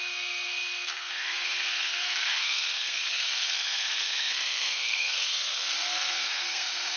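Electric motor and high-speed gearing of a Tamiya DF-01 radio-controlled car (66-tooth spur, 25-tooth pinion) run up under throttle while the car is held off the ground. A steady fan hum from the speed control gives way about half a second in to a whine that climbs in pitch for several seconds and then levels off, over a loud rush of gears and spinning wheels.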